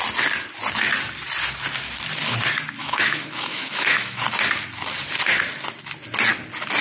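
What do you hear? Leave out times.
Kitchen knife chopping fresh turnip greens on a cutting board: a quick run of crisp, crunching strokes as the blade cuts through the leaves and stems onto the board.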